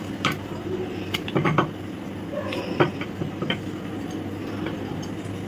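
A slab of milk chocolate compound being scored with a knife and snapped into small pieces over a glass bowl: a scatter of faint clicks and snaps, with a quick cluster of them about one and a half seconds in.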